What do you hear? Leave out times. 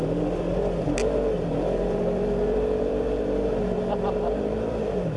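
Polaris RZR side-by-side engine running under way, heard from the cockpit: steady.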